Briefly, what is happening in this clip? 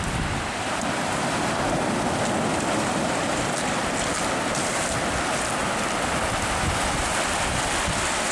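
Surf washing up a sandy beach: a steady hiss of breaking waves and foam fizzing over the sand.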